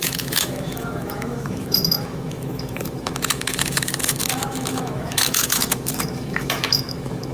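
A cat biting and crunching a dry cracker: small, sharp crunches in irregular clusters, the busiest bursts about three and five seconds in.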